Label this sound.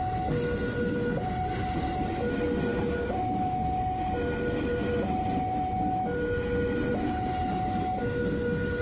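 level crossing alarm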